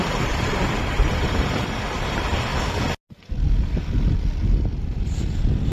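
Loud, rough wind and road noise on the microphone of a moving vehicle. It drops out suddenly for a moment about three seconds in, then comes back duller.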